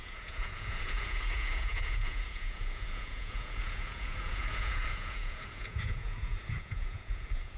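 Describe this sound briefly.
Wind buffeting an action camera's microphone: an uneven low rumble that swells and fades in gusts, with a faint hiss over it.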